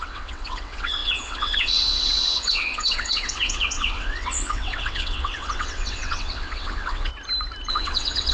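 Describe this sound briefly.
Several birds chirping and trilling at once, with quick repeated note series and short whistles overlapping, over a faint low hum.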